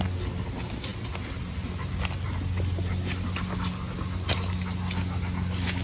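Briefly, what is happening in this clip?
Pit bull panting as it walks on a leash, over a steady low hum, with scattered footsteps on dry leaves and twigs.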